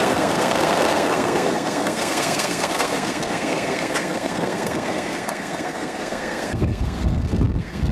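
Tornado wind rushing steadily and loudly around the vehicle. About six and a half seconds in it turns to heavy low buffeting of wind on the microphone.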